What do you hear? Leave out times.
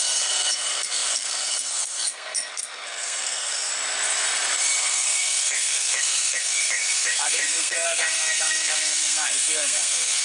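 A blacksmith hammering a small steel knife blank on an anvil by hand, over a steady loud rasping noise of metalworking in the forge.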